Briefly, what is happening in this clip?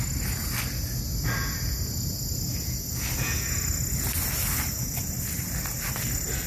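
Outdoor ambience: low wind rumble on the microphone under a steady high-pitched insect hum.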